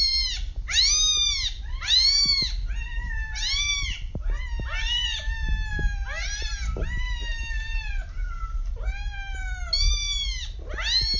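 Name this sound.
cat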